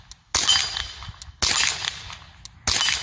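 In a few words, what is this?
pistol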